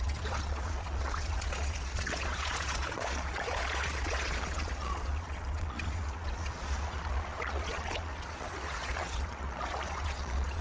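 Shallow river water splashing and trickling as a hooked trout is played and drawn to a landing net, with scattered short splashes over a steady low rumble of wind on the microphone.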